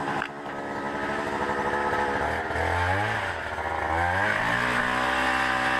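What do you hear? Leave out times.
Petrol-powered ice auger engine idling.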